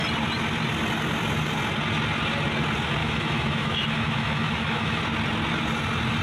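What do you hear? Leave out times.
Steady background hum of street traffic.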